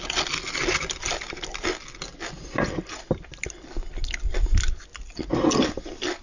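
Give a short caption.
Potato chips being bitten and chewed, with many sharp, crisp crunches one after another.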